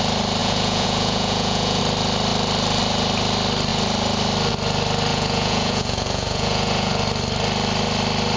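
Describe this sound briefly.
Strongland garden tractor's engine running at a steady speed, driving the hydraulics of its mini backhoe attachment as it digs.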